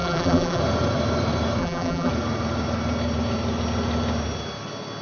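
A car's V6 engine running steadily at idle close to the exhaust, a low even hum with no revving. The low hum drops away suddenly about four seconds in, leaving fainter noise.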